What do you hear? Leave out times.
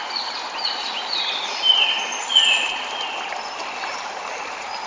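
Small songbirds singing and twittering in bursts of quick, short chirps, over a steady background hiss.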